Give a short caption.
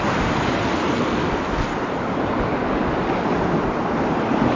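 River whitewater rushing and splashing around the bow of an inflatable kayak as it runs a small grade-1 riffle: a steady, loud rush of water.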